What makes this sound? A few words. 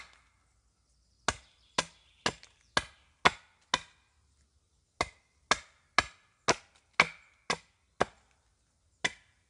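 axe chopping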